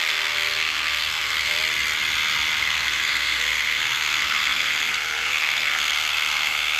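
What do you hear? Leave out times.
Electric shaver running steadily, with a small vial of cleaning fluid and fishing-reel bearings pressed against its body. It serves as a homemade ultrasonic cleaner, its vibration shaking the bearings loose of old oil and dirt.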